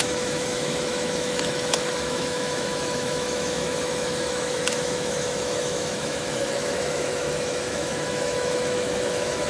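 Biodegradable blown-film extruder line running: a steady whirring machine hum with a constant high tone, and a few sharp clicks in the first half.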